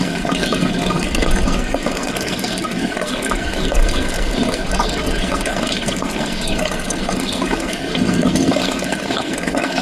A water duct running from a public fountain.